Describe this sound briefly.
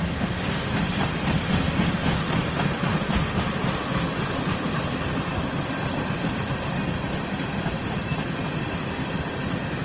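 A CSX freight train of tank cars rolling steadily past at track side: a continuous rumble of the cars with the clickety-clack of their wheels over the rail joints.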